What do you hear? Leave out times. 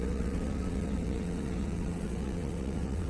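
Steady low rumble of motor-vehicle traffic with a constant hum, and faint voices now and then.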